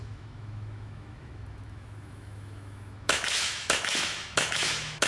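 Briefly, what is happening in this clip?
.22 LR rifle shots.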